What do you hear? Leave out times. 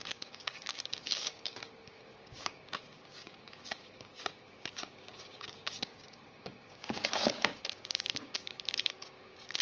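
A foil trading-card pack wrapper being crinkled and torn open by hand, in several bouts of crackling with quieter handling between.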